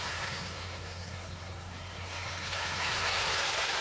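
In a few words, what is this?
waves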